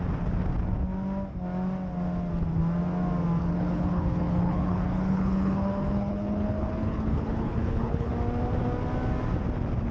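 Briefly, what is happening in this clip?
2004 Chevrolet Cavalier mini-stock's tuned 2.2-litre four-cylinder engine at racing speed, heard from inside the cockpit, its pitch rising and falling in long swells as it accelerates and lifts around the oval.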